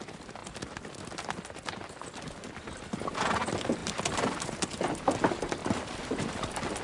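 Hoofbeats of a troop of cavalry horses riding over a dirt track, a dense, irregular clatter of many hooves that grows louder about halfway through as the riders come closer.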